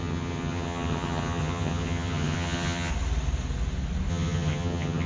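Low background rumble that swells about two and a half seconds in and eases again, with a few faint clicks near the end.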